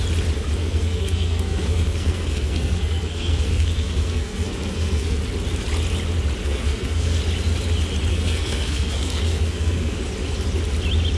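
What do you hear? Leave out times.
Sea Ray Sundancer's MerCruiser 7.4 inboard V8 running at slow cruising speed, a steady low rumble, with water washing and trickling along the hull.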